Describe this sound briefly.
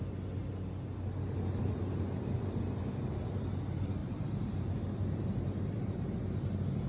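Steady cabin drone of a Cessna 208 Caravan in flight: its PT6A turboprop engine and propeller make a continuous low hum over broad engine and air noise.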